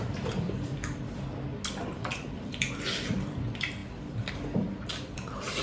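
Close-up eating sounds: a person chewing a mouthful of noodles, with irregular short wet clicks and smacks from the mouth.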